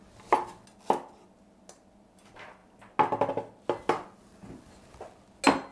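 A Chinese cleaver chops courgettes on a wooden cutting board. There are three single chops about half a second apart, then a quick run of chops. Near the end comes one loud knock on the board, then a clink with a brief ring as the pieces go into a glass bowl.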